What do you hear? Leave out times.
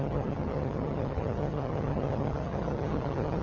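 Steady rushing noise of strong tornado winds, with wind buffeting the microphone.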